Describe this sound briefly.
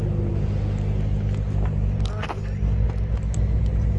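Truck's diesel engine running while driving, heard from inside the cab as a steady low drone.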